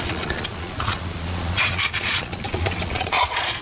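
Irregular rubbing and scraping handling noise, in uneven bursts, loudest about halfway through and near the end.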